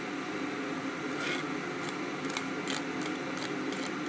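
Scattered light clicks and short scrapes of a metal hand grater and a kitchen knife against a plate and a hard mango as the mango is grated, over a steady low hum.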